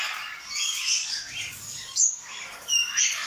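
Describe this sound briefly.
Many caged parrots and other aviary birds chirping and squawking at once in short, overlapping calls.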